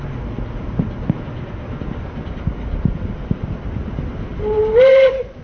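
DB class 23 steam locomotive 23 105 running with a passenger train: a steady rumble with scattered knocks, then one short whistle blast about four and a half seconds in that steps up slightly in pitch as it opens and is the loudest sound.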